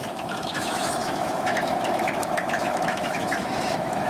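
Hot peanut oil sizzling in an outdoor propane deep fryer: a steady rushing hiss with many small crackles.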